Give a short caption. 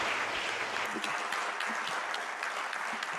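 Audience applause, a dense patter of many hands clapping, gradually fading out.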